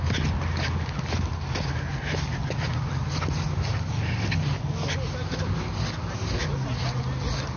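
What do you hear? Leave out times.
Footsteps of people walking on grass and dry dirt.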